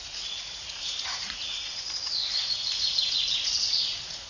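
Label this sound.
bird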